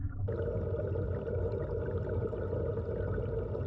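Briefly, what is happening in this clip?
Rushing stream water heard underwater through a camera's waterproof housing: a steady, muffled wash that changes abruptly in loudness and tone several times.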